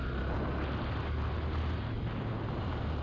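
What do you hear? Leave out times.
Motorcycle running while being ridden, with heavy wind buffeting on the microphone.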